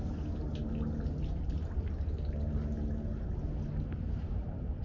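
Water dripping and trickling, with scattered small clicks, over a steady low hum.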